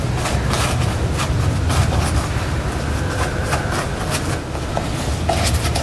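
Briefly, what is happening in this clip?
A small glue brush scratching over the rough flesh side of leather in quick, short strokes, spreading contact cement.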